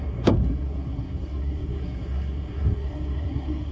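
A single sharp click about half a second in as the front passenger door of a 2017 Infiniti QX80 is unlatched and pulled open, with a fainter knock near three seconds, over a steady low rumble.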